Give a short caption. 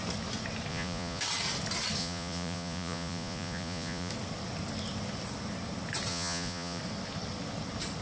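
Long-handled metal utensil scraping and clanking against a cast-iron Dutch oven in short strokes, about half a dozen times, while meat is turned as it sears over a wood fire.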